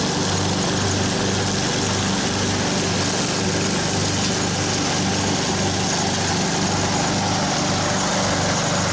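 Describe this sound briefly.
Craftsman riding lawn mower's engine running at a steady speed as it mulches dry leaves.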